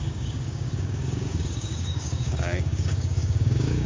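Motor scooter engine running close by, growing louder as it approaches up the lane.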